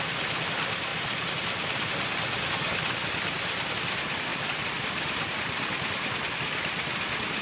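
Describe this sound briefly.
Kubota ND15 horizontal, water-cooled, single-cylinder 15 hp diesel engine running steadily, with its valve gear working.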